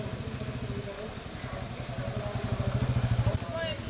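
Motorcycle engine running as it rides past close by, its rapid exhaust pulses growing louder before cutting off suddenly near the end.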